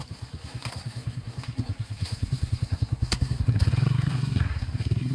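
Truck engine running with a steady low chug, getting louder about three and a half seconds in, with a few sharp clicks over it.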